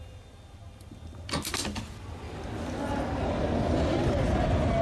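A quick rattle of sharp clicks about one and a half seconds in, then city street sound from below that swells steadily louder, with faint voices in it.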